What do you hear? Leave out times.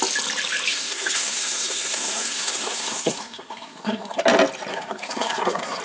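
Kitchen faucet running.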